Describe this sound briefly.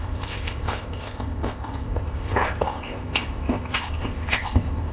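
A person biting and chewing grilled chicken and rice close to the microphone, with many small scattered mouth clicks and smacks. A steady low hum runs underneath.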